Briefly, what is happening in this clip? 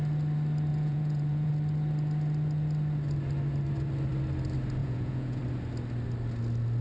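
Citroën Traction Avant 15 Six's straight-six engine running steadily under way.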